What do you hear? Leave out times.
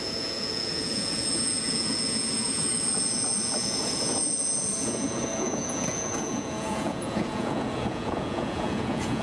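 Rhaetian Railway ABe 8/12 Allegra electric multiple unit hauling passenger coaches round a tight curve, its wheels squealing in several high, steady tones as it approaches and grows louder.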